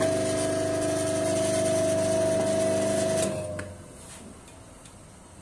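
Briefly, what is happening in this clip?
High-speed bench grinder with a grit-80 CBN wheel running with a steady hum, not grinding.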